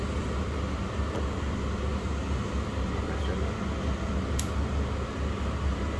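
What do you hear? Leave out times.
Steady low hum and rumble of indoor background noise, with a few faint clicks or clinks.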